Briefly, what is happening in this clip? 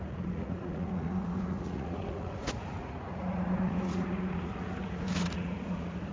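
N-scale model train running along its track, its small electric motor humming steadily, with a few sharp clicks along the way.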